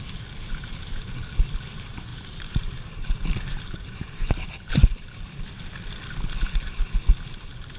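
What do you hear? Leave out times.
Mountain bike rolling fast down a dirt jump trail: a steady low rumble of the ride, broken by irregular sharp clatters and knocks as the bike hits bumps and landings.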